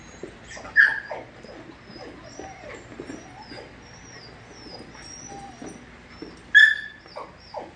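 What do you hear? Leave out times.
Puppies at play.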